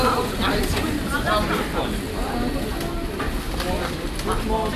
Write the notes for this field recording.
wochenmarkt, morgens im frühjahr 07, gang durch verschiedene stände, gespräche, schritte auf kopfsteinpflaster, windgeräusche, soundmap nrw: social ambiences/ listen to the people - in & outdoor nearfield recording